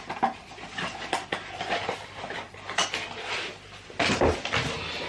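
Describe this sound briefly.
Small cardboard box handled and opened by hand: irregular rustles, scrapes and sharp clicks and knocks.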